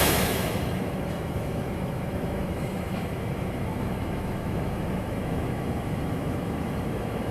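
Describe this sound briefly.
New York City Subway R62A train squealing as it brakes to a stop.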